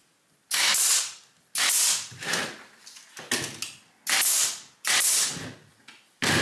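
Pneumatic nailer firing nails into a pine 2x3 table frame: about seven sharp shots spaced roughly a second apart, each trailing off briefly.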